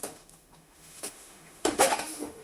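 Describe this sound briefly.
A steel spoon scraping and tapping against a steel kadai as thick pav bhaji is stirred, scattered light clinks over a faint steady hum.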